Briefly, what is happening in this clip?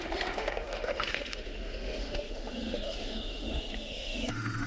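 Underwater sound beside a moving inflatable dinghy: water rushing and gurgling around the submerged camera.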